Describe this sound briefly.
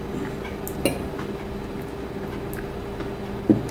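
A fork clinking a few times against a ceramic salad bowl while eating.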